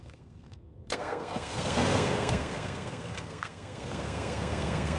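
A vehicle engine starts suddenly about a second in and keeps running, a steady low hum under a noisy rush that grows louder.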